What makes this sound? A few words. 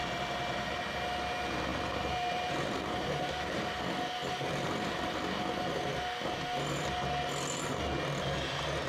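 hand mixer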